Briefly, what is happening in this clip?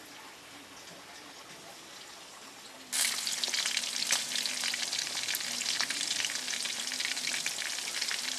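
Marinated chicken pieces deep-frying in hot oil in an iron wok, a loud steady sizzle.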